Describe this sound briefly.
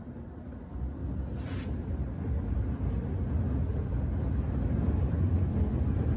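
Freight train of covered hopper cars rolling across a steel truss bridge.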